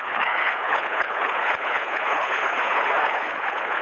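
Steady rushing noise of surf washing over rocks, with wind on the microphone.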